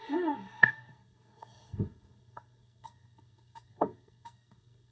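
Handling clicks and knocks from a glass and a small plastic spray-candy bottle: a sharp click just under a second in, a dull knock at about two seconds, a louder knock at about four seconds, and faint ticks in between. A short voice sound comes at the very start.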